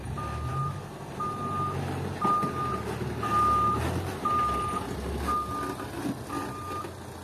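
Reversing beeper on an old Toyota Dyna dump truck backing up with a full load of fill: a steady high beep about half a second long, about once a second, over the low running of the truck's engine.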